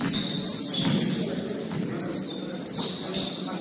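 Basketball game on a hardwood court: many short, high-pitched sneaker squeaks, with a couple of sharp thumps from the ball or players' feet, over low gym noise.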